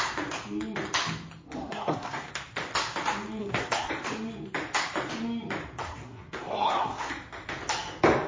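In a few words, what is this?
table tennis ball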